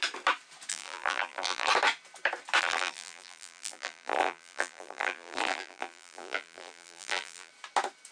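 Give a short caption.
Wooden workpieces and tools knocking and clattering on a workbench as they are handled: irregular clicks and knocks of varying loudness.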